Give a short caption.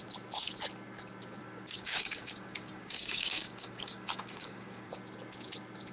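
Foil wrapper of a trading card pack being torn open and crinkled in the hands.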